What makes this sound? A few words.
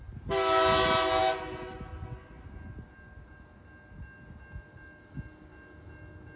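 train horn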